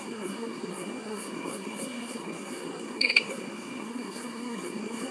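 Steady low background hum, with a brief high-pitched triple chirp about three seconds in.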